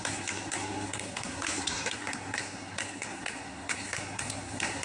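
Hands clapping a steady beat, about three claps a second, over a steady low hum.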